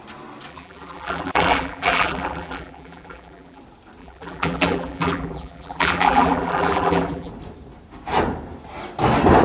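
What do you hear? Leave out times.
Irregular knocks and scrapes of timber being worked by hand in log building work: several sharp wooden strikes.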